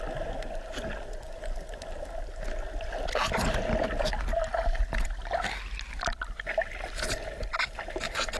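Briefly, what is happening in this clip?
Seawater sloshing and gurgling around a camera at and below the surface.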